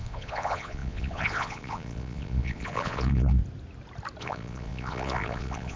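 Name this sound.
water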